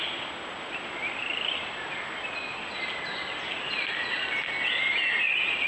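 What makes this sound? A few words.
songbird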